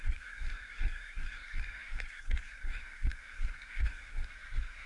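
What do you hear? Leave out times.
A runner's footfalls on pavement.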